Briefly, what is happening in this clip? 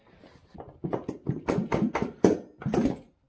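Sharp metal clinks, clicks and knocks of hand tools working at a garden tractor's rear wheel hub as the wheel is taken off the axle, with tools set down on a concrete floor.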